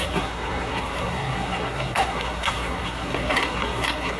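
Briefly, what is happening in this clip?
A person eating by hand: chewing, with scattered small clicks and taps of fingers on a ceramic plate.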